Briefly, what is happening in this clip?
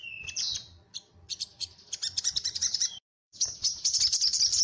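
Male olive-backed sunbird (kolibri sogon) singing loud and continuously: rapid, high-pitched chattering trills in repeated bursts, with short pauses and occasional downward-sliding notes.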